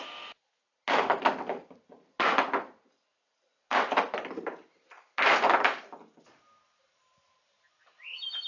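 Small cut wooden blocks falling onto a wooden plank floor: four loud clattering thuds about a second apart, each a quick run of knocks. Fainter clicks follow near the end.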